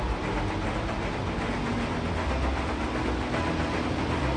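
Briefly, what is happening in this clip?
A heavy vehicle's engine running with a steady low rumble.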